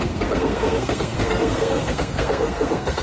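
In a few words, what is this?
level crossing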